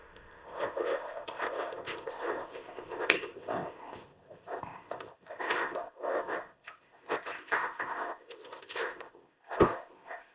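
Nylon 550 paracord scraping as it is pulled and tightened through a braided bracelet, in an irregular run of short scrapes, with a sharper click about three seconds in and another about nine and a half seconds in.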